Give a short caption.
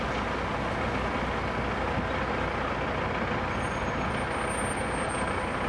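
Heavy prime movers pulling B-double race-transporter trailers drive past, a steady, loud mix of diesel engine and tyre noise.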